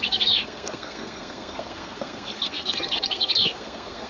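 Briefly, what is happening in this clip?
Barn swallow twittering.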